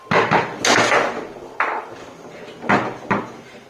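Foosball in play: the hard ball struck by the plastic players and knocking against the table. A quick run of sharp clacks in the first second, then a few separate knocks later.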